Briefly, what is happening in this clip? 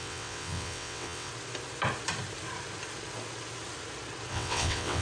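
Mutton and onions sizzling in oil in an aluminium pressure cooker while a wooden spoon stirs them, clacking against the pot now and then.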